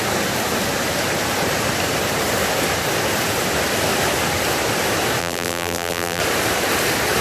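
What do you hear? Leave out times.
Rapids of a shallow, rocky river rushing in a steady, unbroken roar of water.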